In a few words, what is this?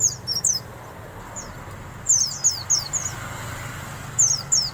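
white-eye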